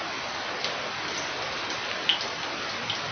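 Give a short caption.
Besan-battered spinach leaves frying in hot oil: a steady sizzle with scattered crackling pops.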